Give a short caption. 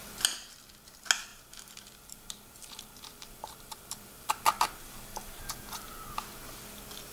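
Scattered light clicks and taps of a metal spoon against ceramic plates and of food being laid onto rice paper on a wooden cutting board.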